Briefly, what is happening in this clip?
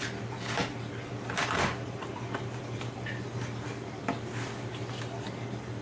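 Plastic bottom cover of a Lenovo G50 laptop being pressed back onto the case.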